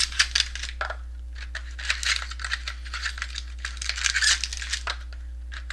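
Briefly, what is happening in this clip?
Crinkling and rustling of trading-card packaging in repeated bursts, with small clicks and taps, as card boxes and packs are opened and handled.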